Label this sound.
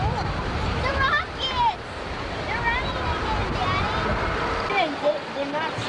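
wind noise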